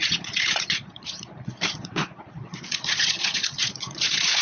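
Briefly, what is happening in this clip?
Thin clear plastic packaging bag crinkling and rustling in the hands, in irregular stretches with short pauses.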